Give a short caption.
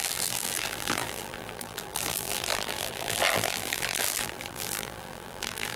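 Metallic plastic bubble mailer crinkling and rustling as it is handled and a makeup bag is pulled out of it.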